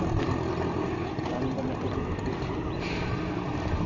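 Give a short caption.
Steady roadside traffic noise from motor vehicles running along the road.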